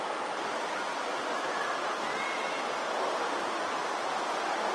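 Steady open-air background hiss on a football pitch, with a faint distant shout from a player about two seconds in.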